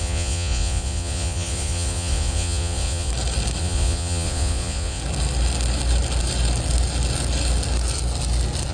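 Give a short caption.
Stick (shielded metal arc) welding with a 1/8-inch 7018 Lincoln Excalibur electrode at about 126 amps: the arc crackles and sizzles steadily as a fillet bead is run along a steel angle clip.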